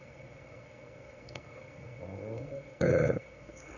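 A man's single short, guttural "uh" from the throat about three seconds in, loud against an otherwise quiet room.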